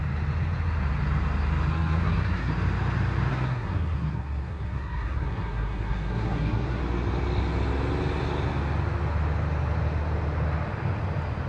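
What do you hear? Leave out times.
Road traffic: vehicles going past in several waves of rushing noise, over a low, steady engine hum.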